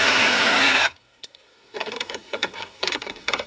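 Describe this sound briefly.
Cordless reciprocating saw cutting through conduit: a short burst.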